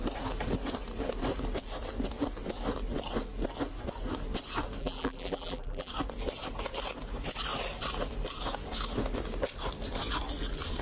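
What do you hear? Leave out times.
Freezer frost crunching, both as it is chewed and as fingers crush and scrape it in the tray, picked up close by a clip-on microphone. It comes as a dense, unbroken run of crackling crunches, with a low hum underneath.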